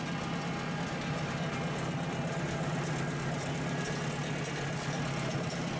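1959 Oliver 550's four-cylinder gas engine idling steadily, with an even firing pulse and no change in speed.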